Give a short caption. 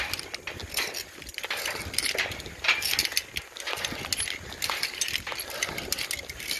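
Metal climbing hardware clinking and clanking in irregular clicks as a climber moves on a steel tower, over an uneven low rumble.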